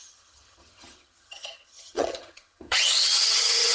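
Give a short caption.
Bosch PWS 850-125 angle grinder.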